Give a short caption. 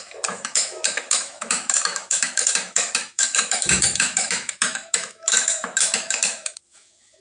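Spoon clinking against the side of a small drinking glass while stirring a mixture.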